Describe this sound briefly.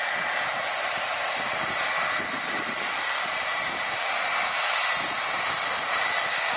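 Boeing 757 twin jet engines running as the airliner rolls out and taxis after landing.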